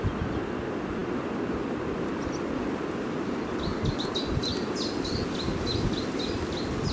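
Wind rumbling on the microphone, with a small bird singing a rapid series of short, high chirps from about halfway through.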